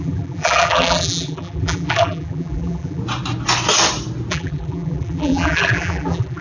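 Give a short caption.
Kitchenware clattering as dishes and a frying pan with its lid are handled at a dish rack: a string of sharp clanks and knocks.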